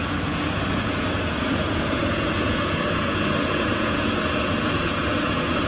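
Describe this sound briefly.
Propane space heater, fed from a red gas bottle, burning with a steady hiss.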